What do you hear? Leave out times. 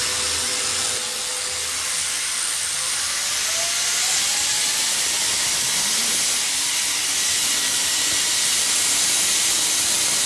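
Bosch angle grinder running free with no load on a test run after its carbon brushes were replaced, its rear cover off.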